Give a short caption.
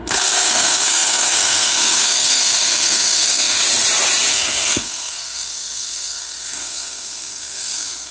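Plasma cutter torch hissing steadily as it cuts a circle in sheet steel.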